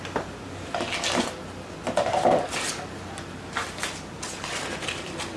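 Artificial flower stems and leaves being handled and pushed into an arrangement: scattered soft rustles and light clicks, with one sharper click about two seconds in.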